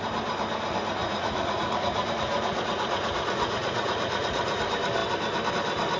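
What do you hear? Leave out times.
Vertical milling machine's face mill cutting across a solid aluminium block: a steady machining sound with a fast, even rhythm that holds constant throughout.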